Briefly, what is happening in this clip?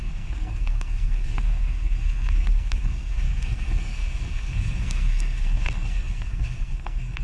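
Jeep Wrangler crawling along a rutted, muddy dirt trail: a steady low rumble of engine and drivetrain, broken by frequent knocks and rattles as the body and mounted camera jolt over the ruts.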